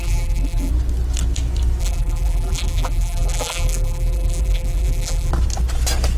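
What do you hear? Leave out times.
Scattered small clicks and crinkles of gloved fingers picking at adhesive tape and cables around a laptop LCD panel's connector.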